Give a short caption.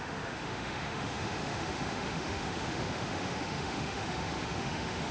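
Steady rushing of water pouring over the travertine cascades of Havasu Creek.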